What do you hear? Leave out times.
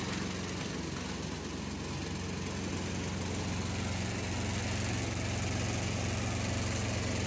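Steady low hum of the electric stirrer motor on a stainless steel calf-milk mixing tank, with water running into the tank.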